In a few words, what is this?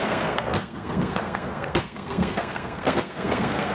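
firework cake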